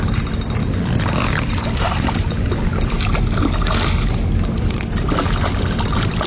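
Hooked mullet splashing and thrashing at the water surface while being played close in on a bolognese rod, in short bursts a few times, over a steady low rumble and a fast, even ticking.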